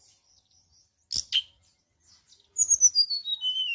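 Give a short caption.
Hill blue flycatcher singing.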